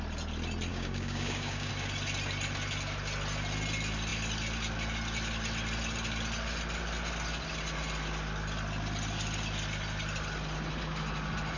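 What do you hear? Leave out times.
Fendt 308 LSA tractor's diesel engine running while pulling a grassland harrow, heard from inside the cab, with mechanical rattling alongside.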